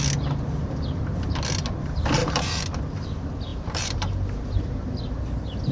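Peugeot 307 engine being turned over by hand with a wrench during a timing-belt job, so that the new belt and tensioner move: four short scraping bursts, irregularly spaced.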